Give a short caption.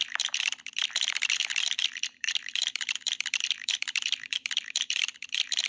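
Plastic LEGO plant pieces clicking and rattling in a rapid, continuous clatter as they are picked from a loose pile and pressed onto the studs of LEGO plates, with brief breaks.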